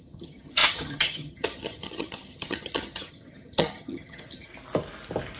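A spice jar of garlic powder being shaken and tapped over a bowl, then a wooden spoon stirring mashed potato and flaked cod in a stainless steel bowl. The result is a run of irregular taps, soft knocks and squishing, with a sharp click about three and a half seconds in.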